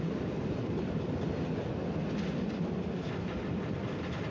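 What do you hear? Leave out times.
ZET type 201 tram running along its track.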